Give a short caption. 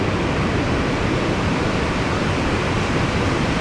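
Rushing water from a river and waterfall running high after heavy rain, a loud steady roar.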